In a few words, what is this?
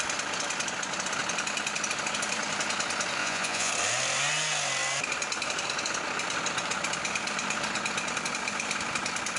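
chainsaw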